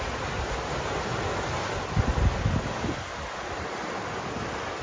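Rushing wind buffeting the microphone over the wash of the sea, with a few heavier gusts. It cuts in abruptly just after the start and cuts out abruptly shortly before the end.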